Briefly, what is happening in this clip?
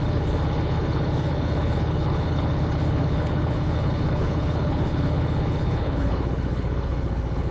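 V-twin motorcycle engine cruising at a steady throttle, heard from the riding bike with road noise underneath; the engine note shifts slightly in pitch now and then.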